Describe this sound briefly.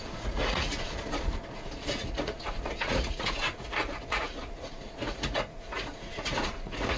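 PC power cables being pulled and routed inside a computer case: a scatter of small irregular clicks, rustles and scrapes.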